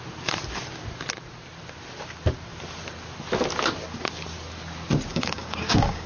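Handling noise from a phone being held and moved: scattered sharp clicks and taps, more of them in the second half, over a faint low hum that comes in about three and a half seconds in.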